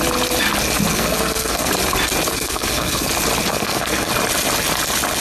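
Thick peanut butter and tomato stew simmering in a pan, bubbling steadily with many small pops as the bubbles burst.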